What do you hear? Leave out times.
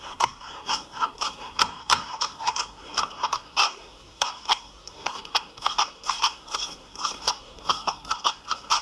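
Kitchen knife chopping scallion and onion on a cutting board.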